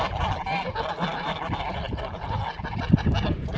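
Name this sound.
goose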